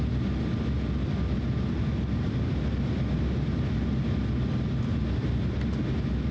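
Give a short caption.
Steady cabin noise inside an Embraer E170 airliner on final approach, heard from a window seat over the wing. It is the even rumble of its GE CF34 turbofans and the airflow, with a faint steady whine running through it.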